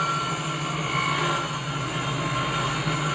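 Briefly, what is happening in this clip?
Table saw running steadily while ripping sheets of plywood and laminated particle board.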